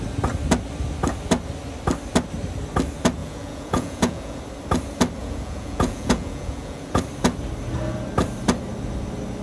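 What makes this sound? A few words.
test pump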